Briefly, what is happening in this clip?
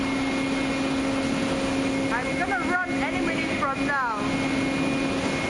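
Seawater washing across a ship's working deck in high seas, over the steady hum of the vessel's machinery.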